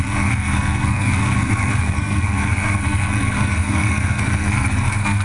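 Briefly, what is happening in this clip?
Racing saloon car's engine heard from inside the cabin under hard acceleration.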